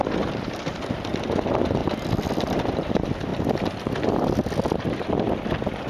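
Wind buffeting the camera microphone: a loud, uneven rushing noise that swells and eases.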